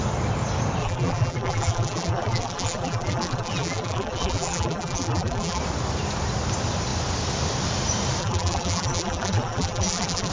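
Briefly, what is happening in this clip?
Outdoor ambience: a steady low rumble of background noise, with faint, scattered high-pitched ticks and chips throughout.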